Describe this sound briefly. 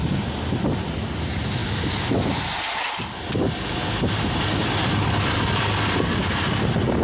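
Steady road and wind noise from a moving car.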